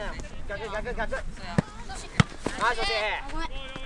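Young players calling and shouting across a youth soccer pitch, with two sharp thuds of a soccer ball being kicked, about half a second apart, near the middle.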